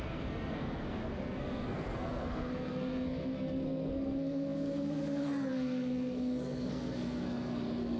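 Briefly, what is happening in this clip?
Royal Enfield motorcycle's engine running at a steady cruise under wind noise.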